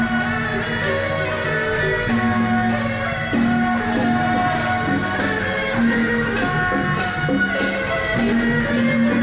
Sec., Guiyang St., Wanhua Dist. - Traditional temple festivals